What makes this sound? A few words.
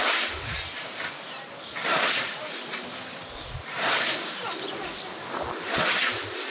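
scythe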